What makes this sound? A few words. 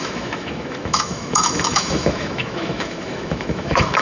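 fencing swords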